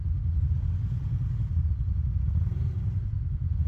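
Side-by-side UTV engine running steadily under load as the machine crawls up a steep, rocky hill trail, a continuous low rumble.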